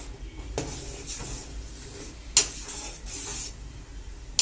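A steel ladle stirs milk in a stainless steel pot as lemon juice curdles it for paneer. It clinks against the pot three times, the middle knock the loudest, with soft swishing of the liquid between the clinks and a low steady hum underneath.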